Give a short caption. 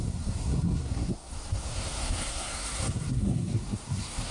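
Walkera 4F200 RC helicopter in flight, its Turbo Ace 352 motor and rotor whining high, the pitch wavering up and down as the throttle and pitch change. A loud, uneven low rumble of wind on the microphone runs under it.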